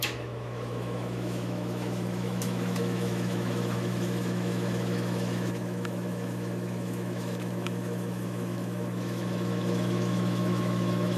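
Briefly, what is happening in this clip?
Reef aquarium sump running: a steady electric pump hum, with water splashing and trickling through the sump and protein skimmer.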